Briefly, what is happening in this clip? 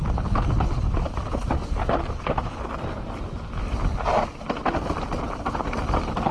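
Canyon Torque CF 9 full-suspension mountain bike descending a dirt trail, heard from a handlebar-mounted action camera: a continuous rumble of tyres on dirt with frequent uneven rattling and clattering knocks from chain, frame and suspension over bumps.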